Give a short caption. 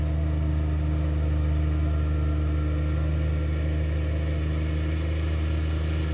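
Ride-on mower's engine running steadily under mowing load.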